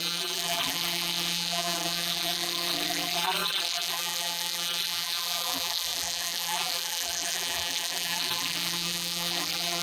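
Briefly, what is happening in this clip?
Two-stroke chainsaw cutting through tree branches.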